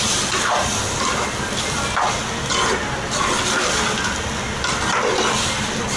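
Perforated metal spoon stirring raw rice through a tomato-onion masala in a metal kadai: a handful of sharp scrapes of the spoon against the pan over a faint sizzle, as the rice is briefly fried before pressure cooking.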